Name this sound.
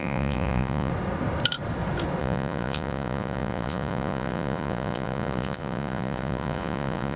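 metal parts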